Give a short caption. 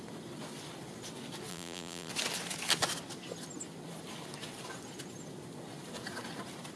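Gloved hands setting a potted plant into a balcony flower box.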